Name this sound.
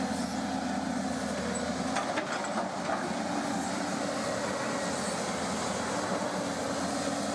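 machine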